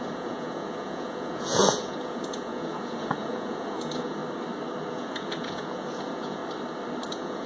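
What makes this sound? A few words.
room noise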